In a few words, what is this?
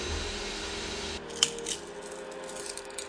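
3D printer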